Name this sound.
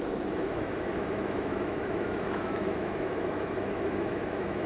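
fan heater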